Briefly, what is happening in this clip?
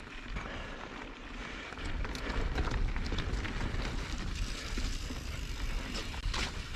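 On-bike action-camera sound of a mountain bike climbing a rocky gravel trail.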